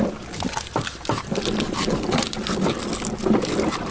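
Handling noises of raw fish being worked by several hands over a wicker basket: lemongrass stalks pushed into the fish, with irregular small knocks, clicks and rustles.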